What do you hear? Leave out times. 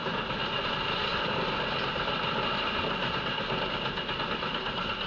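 JENZ HEM 593-R truck-mounted wood chipper running under load, chipping poplar logs fed in by its crane.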